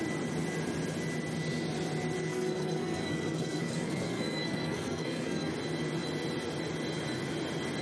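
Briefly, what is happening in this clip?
Drill-pipe induction hardening and tempering line running: steady industrial machine noise with a constant high-pitched whine over a rumble.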